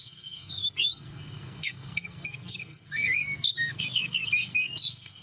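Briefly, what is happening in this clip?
Oriental magpie-robin (kacer) singing loudly in runs of rapid, varied whistled phrases broken by short pauses, over a steady low hum.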